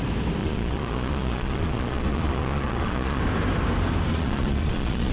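Jet engines of an Asiana Airlines Airbus airliner taxiing toward the bridge, a steady rumbling rush that grows slowly louder as it approaches.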